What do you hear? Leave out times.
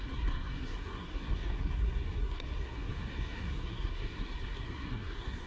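Wind buffeting the microphone over surf breaking on the beach, a steady low rumble.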